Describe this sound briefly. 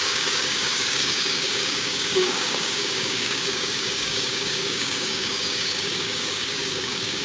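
Steady, high hiss of outdoor marsh ambience.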